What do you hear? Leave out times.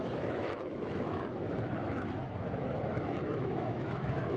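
A Royal Danish Air Force F-16AM Fighting Falcon's single jet engine, loud and continuous through a display manoeuvre. Its tone sweeps and phases as the jet passes.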